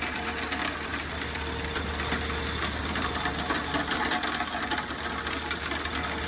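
Tyre-driven rotary drum scrubber washer for alluvial tin ore running: a loud, steady machinery noise with a constant hum and scattered small knocks.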